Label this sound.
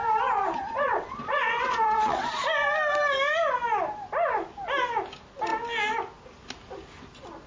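puppy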